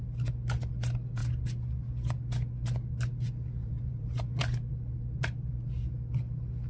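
Oracle cards being shuffled by hand: a run of sharp, irregular card snaps, about two or three a second.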